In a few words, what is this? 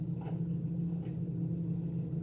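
washing machine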